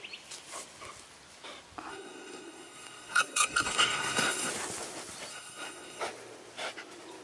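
A dog gives four quick, high-pitched yelps about three seconds in, followed by a short rush of sand scattering under its running paws.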